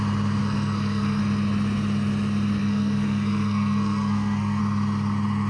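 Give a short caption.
Diesel engine of a Komatsu GD505A-2 motor grader running steadily under load while it tows a caravan on a cable.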